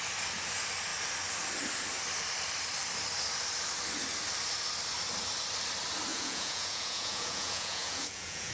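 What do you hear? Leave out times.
Gravity-feed paint spray gun hissing steadily as compressed air atomises clear coat onto a car door during the first coat.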